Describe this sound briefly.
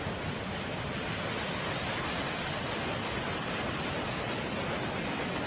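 Floodwater rushing in a torrent down stone steps, a loud steady rush of water.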